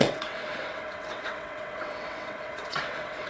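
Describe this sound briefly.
A wooden stirring stick scraping and tapping in a small plastic cup of epoxy resin being thinned with ethanol.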